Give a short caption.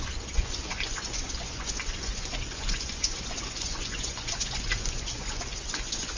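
Light rain falling steadily, with many separate drops ticking close by.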